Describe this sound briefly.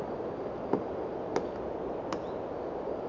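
Female pileated woodpecker pecking into a dead black walnut trunk.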